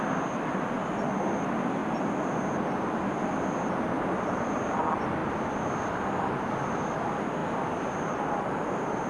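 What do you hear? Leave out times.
Jet airliner engines running loud and steady, a broad rushing noise.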